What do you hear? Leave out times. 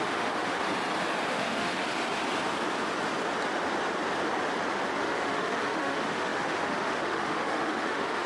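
Waterfall of muddy floodwater pouring down sandstone ledges: a steady, dense rush of white water.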